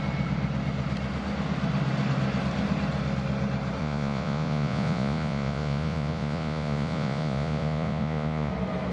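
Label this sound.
diesel locomotive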